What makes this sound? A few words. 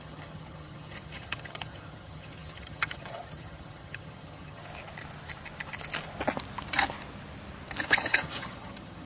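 toy handling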